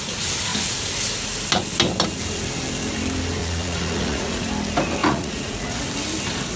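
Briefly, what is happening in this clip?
Char koay teow stir-frying in a wok over high heat: a steady sizzle.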